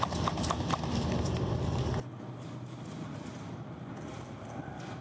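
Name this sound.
footsteps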